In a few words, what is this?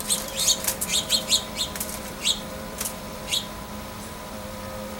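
songbird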